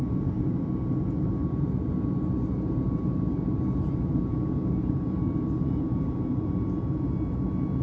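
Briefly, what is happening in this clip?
Cabin noise of a Boeing 737 MAX 8-200 heard from a seat over the wing during the climb after takeoff: its CFM LEAP-1B turbofan engines running at steady climb power. It is a steady low rumble with a faint, even high whine above it.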